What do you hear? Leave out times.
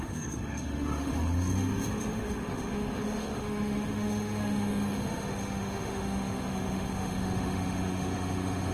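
CAT D6R crawler dozer's diesel engine working hard.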